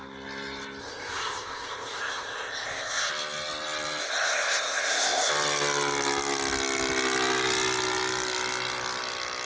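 Saito 1.50 four-stroke glow engine on a radio-controlled Taylorcraft model plane, running through a low flyby. The engine note swells to its loudest about six and a half seconds in, drops in pitch as the plane passes, then fades away.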